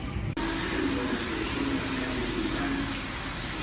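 Food frying in a pan on a gas stove: a steady sizzle that starts about half a second in.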